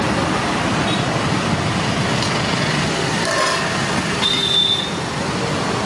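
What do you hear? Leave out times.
Steady roadside traffic noise, with a few sharp metallic clinks of steel serving spoons and containers, some with a short ring.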